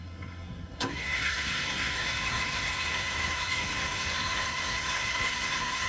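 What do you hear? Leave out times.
Starter motor spinning the Dodge M37's flathead six with its cylinder head removed, so there is no compression: a click.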